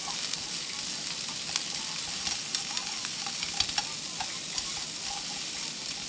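Pork and vegetables sizzling in a small frying pan over a camping gas stove, stirred with chopsticks that click against the pan now and then. The pan has almost no oil: it relies on fat from the pork, and little has come out.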